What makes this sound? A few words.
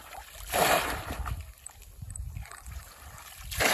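water splash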